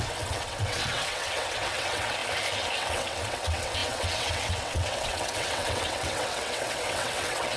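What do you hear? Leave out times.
Minced beef and onion sizzling faintly in a frying pan, stirred with two wooden spatulas that give soft, irregular knocks against the pan.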